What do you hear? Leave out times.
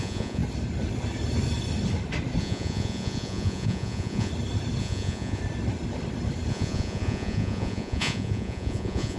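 Passenger train coaches rolling slowly into a station: a steady rumble of wheels on rail, with high-pitched wheel squeal.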